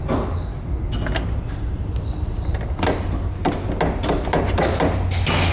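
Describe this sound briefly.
Metal clicks and clacks from the opened gearbox of a Kawasaki GPZ900 motorcycle engine as the shift barrel is turned with a Phillips screwdriver, moving the shifter forks and gears into fourth gear.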